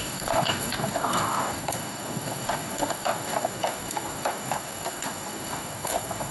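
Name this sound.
wrench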